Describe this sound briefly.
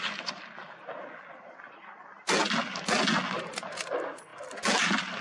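Hunting rifle shots fired at running wild boar.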